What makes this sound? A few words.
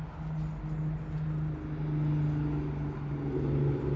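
vehicle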